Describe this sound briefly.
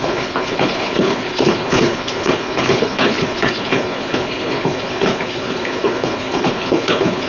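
Dogs rummaging in a plastic toy box full of soft toys: irregular light knocks, taps and rattles of toys and muzzles against the plastic, a few of them sharper and louder.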